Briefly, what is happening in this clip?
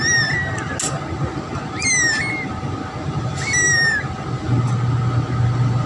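Newborn kitten mewing.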